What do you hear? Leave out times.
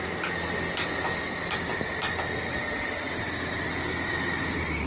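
CAT compact excavator working.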